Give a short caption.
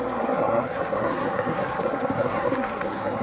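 MIA Mover automated people-mover train running along its elevated guideway, heard from inside the car. A steady ride rumble carries a constant whine in several tones.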